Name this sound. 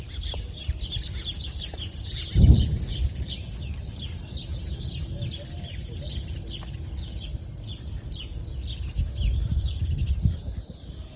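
birds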